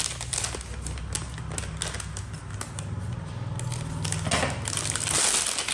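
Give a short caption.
Disposable plastic piping bag crinkling and rustling as it is handled and fitted with a metal piping tip.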